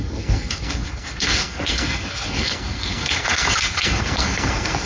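A cat crunching small dry treats from a bowl: faint, crisp clicks in two bursts, one about one and a half seconds in and another a little later.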